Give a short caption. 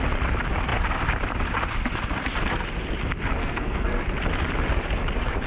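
Mountain bike descending a dry, loose dirt trail, heard from a chest-mounted camera: a constant rush of wind on the microphone over tyres crunching through soil and stones, with the bike rattling and knocking over bumps.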